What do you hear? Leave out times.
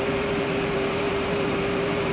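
Steady mechanical din of fire apparatus running at a fireground: engines driving their pumps while hose lines and a ladder pipe spray water.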